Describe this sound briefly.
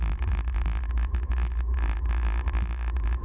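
Wind buffeting the microphone of an action camera mounted on a moving road bicycle.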